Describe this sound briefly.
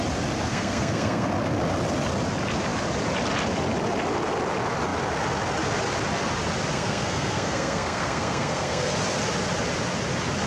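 Sea surf washing steadily, swelling now and then, with wind on the microphone.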